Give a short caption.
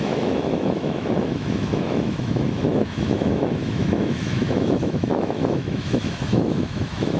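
Airbus A350-900's Rolls-Royce Trent XWB turbofans running at low taxi power as the airliner rolls slowly past close by: a steady rushing drone.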